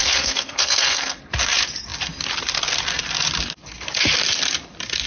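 Parchment paper rustling and crackling as a wooden rolling pin flattens dough between two sheets and the sheets are handled. There are sharper crackles near the start and about four seconds in.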